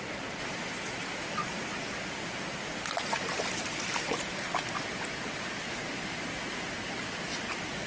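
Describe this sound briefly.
Shallow stream flowing steadily over stones, with a few short sharp splashes from a terrier wading and pawing in the water.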